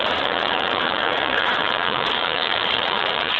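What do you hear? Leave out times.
Electric demolition hammer chiselling into rock, its rapid hammering running continuously.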